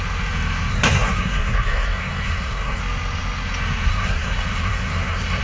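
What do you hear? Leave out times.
John Deere 3650 tractor's diesel engine running steadily, driving the hydraulics of a timber-trailer crane as it lifts and swings logs. A higher tone comes and goes, and there are a few sharp knocks of logs striking wood.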